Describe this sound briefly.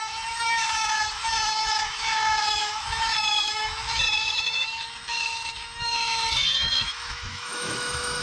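Small electric motor running with a steady whine.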